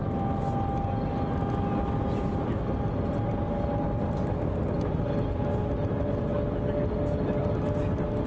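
Steady rumble and rushing air noise heard inside the cabin of the Shanghai Maglev (Transrapid) train running at speed, with a few faint steady whining tones over it.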